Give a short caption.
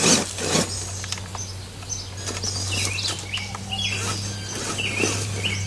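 Traxxas E-Maxx 3906 RC monster truck driving through weeds and brush: many short bursts of electric motor and drivetrain whine as the throttle is blipped, mixed with plants rustling and snapping under the tyres.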